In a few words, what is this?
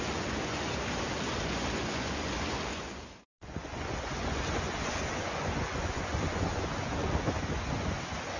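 floodwater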